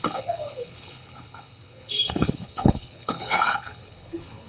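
Spatula scraping and stirring drumstick-leaf stir-fry around a frying pan, in irregular strokes with clatters of the spatula against the pan. The strokes are busiest a little past the middle, with one sharp knock about three seconds in.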